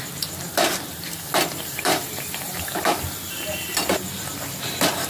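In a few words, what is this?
frying spoon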